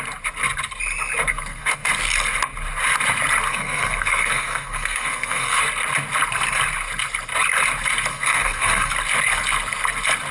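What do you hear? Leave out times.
Steady rush of water along the hull of a Laser sailing dinghy under way in choppy water, with sharper slaps of waves against the bow now and then.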